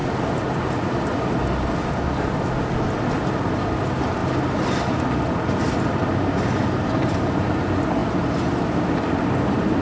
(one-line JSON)
{"title": "Midday Bells - Earl Street South, Dublin", "date": "2011-07-18 12:00:00", "description": "Church Bells, Traffic, Seagulls, Sirens, Street, Wind.", "latitude": "53.34", "longitude": "-6.28", "altitude": "20", "timezone": "Europe/Dublin"}